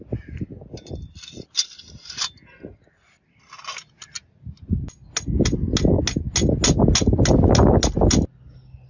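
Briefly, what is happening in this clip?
Sword hilt parts being fitted by hand: brass guard and metal knocking and rubbing together.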